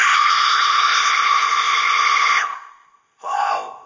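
A person screaming loudly and steadily for about two and a half seconds. Near the end comes a short exclaimed "who?" that falls sharply in pitch.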